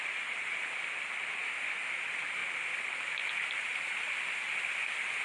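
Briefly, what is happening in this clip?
Small rocky brook splashing over boulders in a little cascade.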